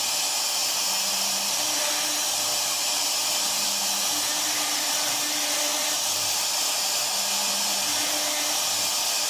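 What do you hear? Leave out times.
CNC router spindle running steadily while its bit cuts grooves into a wood board, a constant whirring hiss.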